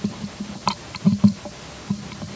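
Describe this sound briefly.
Baby macaque suckling at its mother's nipple.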